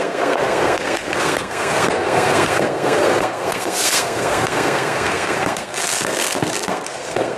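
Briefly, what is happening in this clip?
Consumer fireworks going off in a dense run: rapid bangs and crackling reports, with hissing between them and a few brief falling whistles.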